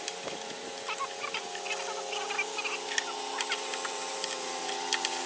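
Metal spanner clicking and squeaking against bolts and washers on a lawnmower's engine mounting, in many short irregular ticks, over a steady low hum.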